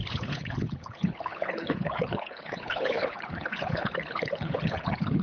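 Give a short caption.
Kayak paddle strokes.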